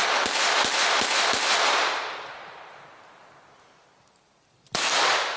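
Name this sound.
pistol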